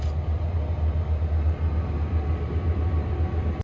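2023 Gleaner S98 combine harvester running steadily under load while harvesting a heavy crop, heard from inside the cab as a loud, steady low drone with a faint whine above it.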